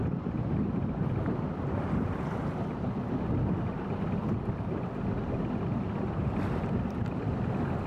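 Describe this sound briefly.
A boat's motor running steadily under wind buffeting the microphone and choppy water washing around the hull.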